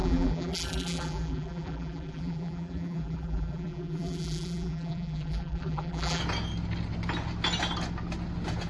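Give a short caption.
Mack MR garbage truck's diesel engine revving as it pulls up.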